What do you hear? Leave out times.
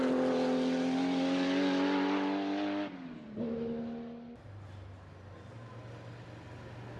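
Porsche 935 K3's twin-turbo flat-six racing engine under hard throttle, passing by with a loud, fairly steady note.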